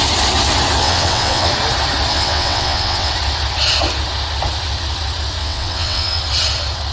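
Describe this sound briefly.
Ibara Railway IRT355 diesel railcar pulling into a station.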